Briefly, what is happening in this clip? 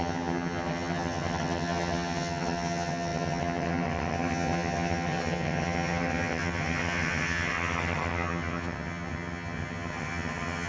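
Vintage wooden-bodied tram pulling away along street rails.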